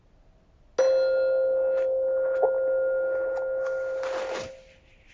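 Phone timer alarm playing a singing-bowl-like chime: one clear ringing tone begins about a second in, is struck again softly about two and a half seconds in, and rings steadily until it cuts off about four and a half seconds in. It signals the end of the timed pose.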